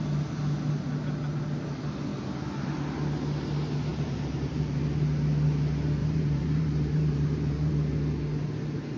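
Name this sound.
car engine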